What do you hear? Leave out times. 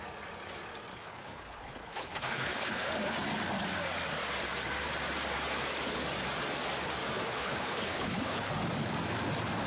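Ford Ranger pickup truck driving through deep muddy water: loud, steady splashing and rushing water over the hum of its engine.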